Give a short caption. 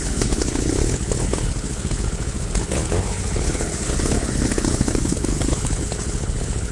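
Trials motorcycle engines: a steady nearby engine throb, with bikes climbing a rocky trail whose revs rise and fall several times as the riders work the throttle over rocks and logs.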